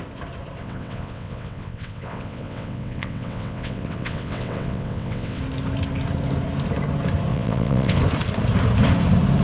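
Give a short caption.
Armored Chevrolet Suburban driving on flat run-flat tires over rocks and through brush.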